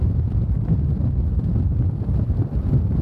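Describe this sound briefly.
Heavy wind buffeting on the microphone of a camera moving along a road, a steady low rumble.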